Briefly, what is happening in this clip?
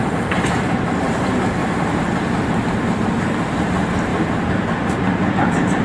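Water poured from a plastic bucket into the sheet-metal drum of a pedal-operated washing machine, heard as a steady rushing noise.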